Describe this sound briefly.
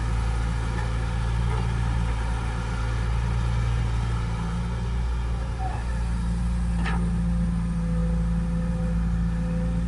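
Caterpillar hydraulic excavator's diesel engine running steadily under digging and loading work.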